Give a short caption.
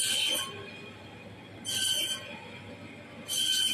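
Meat band saw running with a steady hum.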